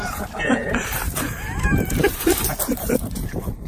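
People laughing and exclaiming in short, rapid bursts, with a low rumble of wind on the microphone.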